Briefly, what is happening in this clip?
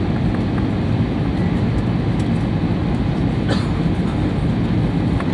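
Steady, loud cabin noise inside an Airbus A320 descending on approach: the low rumble of the engines and rushing airflow, unchanging throughout. A few faint clicks sound over it.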